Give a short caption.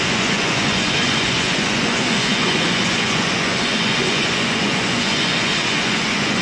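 Bottle washing, filling and capping line running: the rotary machine and its conveyors make a steady, even mechanical din with a hiss, unchanging throughout.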